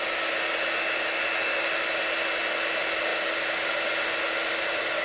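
Handheld craft heat gun (embossing heat tool) running steadily: an even blowing hiss over a constant motor hum, as it heat-dries mirror spray paint on a button.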